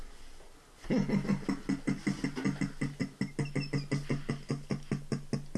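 Suppressed, stifled laughter in a fit of the giggles: rapid rhythmic pulses of the voice, starting about half a second in and running on without a break.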